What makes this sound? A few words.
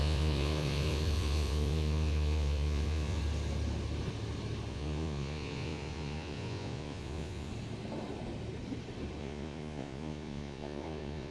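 train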